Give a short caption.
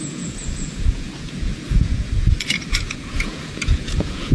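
Wind buffeting the microphone in low, irregular gusts.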